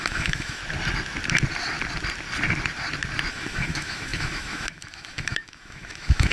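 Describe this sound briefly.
Heavy rain pouring down, heard close on a chest-worn camera, with scattered sharp taps and a walker's footsteps on wet pavement.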